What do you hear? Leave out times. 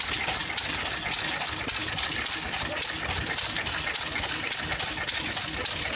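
Vintage kerosene-fuelled stationary engines running together: a steady, rapid stream of exhaust beats.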